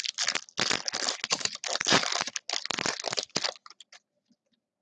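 Foil wrapper of a Topps Chrome baseball card pack being torn open and crumpled: a dense run of crackling and crinkling that stops suddenly about four seconds in.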